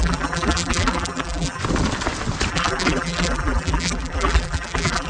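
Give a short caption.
Mountain bike riding a rough trail: tyres rattling over roots and rocks, with a dense run of irregular clicks and knocks from the chain and frame. Wind rumbles on the camera's microphone underneath.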